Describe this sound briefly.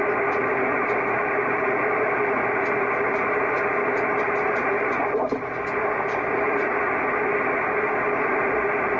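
Kenwood TS-680S transceiver receiving 50.148 MHz in upper sideband: steady hiss of band noise through the receiver's narrow audio passband. No station is heard answering the CQ call.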